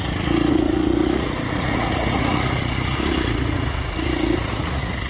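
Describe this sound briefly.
Dirt bike engine running hard under the rider, its pitch repeatedly climbing and dropping as the throttle is opened and rolled off.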